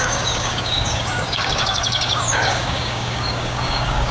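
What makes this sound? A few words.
poultry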